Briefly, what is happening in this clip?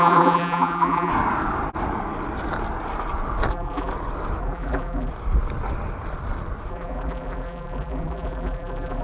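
Wind buffeting a handlebar-mounted camera's microphone while riding a bicycle along a road, with a steady low rumble.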